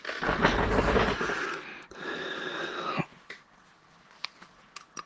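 Breathing close to a head-worn microphone for about three seconds, then a few faint small clicks as a metal tool works against the parts of a 1/64 scale die-cast model truck.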